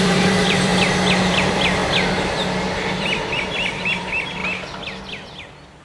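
Electric suburban train pulling away, its steady hum fading out over several seconds. A bird calls a run of quick chirps over it.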